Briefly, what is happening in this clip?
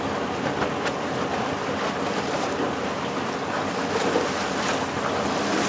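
Small boat's motor running steadily.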